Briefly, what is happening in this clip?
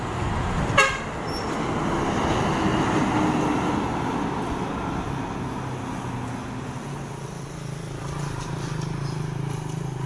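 Passenger bus driving past, its engine hum swelling as it nears and fading away.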